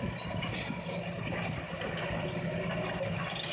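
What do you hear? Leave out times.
Caterpillar D10 crawler bulldozer's diesel engine running hard, with its steel tracks clanking and giving short high squeaks as it drives over rock.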